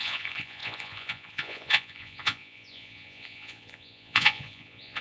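Scattered hard clicks and knocks of a popcorn machine's metal kettle unit and glass cabinet being handled and set in place, the loudest a quick double knock about four seconds in.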